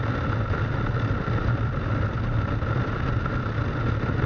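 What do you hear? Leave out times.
Motorcycle engine running steadily on the move, its drone with a steady whine above it under an even rush of wind and road noise; no revving or gear changes stand out.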